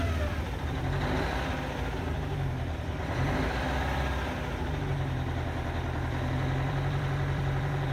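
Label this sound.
diesel engine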